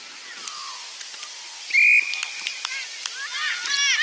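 A short, shrill whistle blast about two seconds in, then a few sharp clicks, and children's voices shouting near the end.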